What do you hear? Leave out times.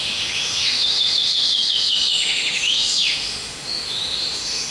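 Birdsong: a fast high trill of rapid chirps with quick rising and falling whistled sweeps.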